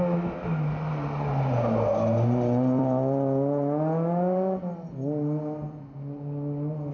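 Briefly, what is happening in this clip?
Honda Civic Type R rally car's four-cylinder engine revving hard, its pitch climbing and falling again and again through gear changes and lifts as it passes at speed.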